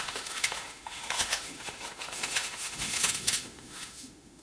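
Hand-unpacking of small accessories: packaging rustling and crinkling, with quick clicks and scrapes, as the round metal wall plate and its mounting tape come out of the box. The rustling dies away near the end.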